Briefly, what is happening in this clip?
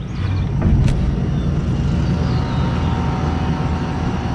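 Distant road traffic.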